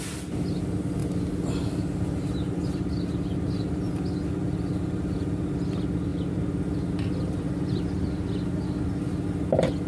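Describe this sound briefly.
Steady drone of an engine running.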